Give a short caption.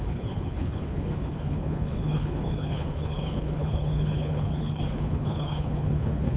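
A steady, low engine drone.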